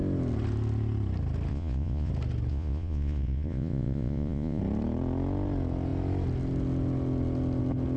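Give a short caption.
Suzuki V-Strom 650's 645 cc V-twin engine under way on a dirt road, its revs climbing and dropping over and over with the throttle.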